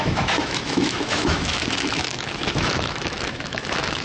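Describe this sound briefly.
Clear plastic packaging crinkling and rustling in irregular crackles as a plush toy sealed in a plastic bag is handled and pulled out of a cardboard box.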